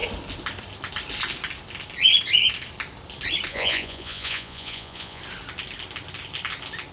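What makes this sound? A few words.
cockatiel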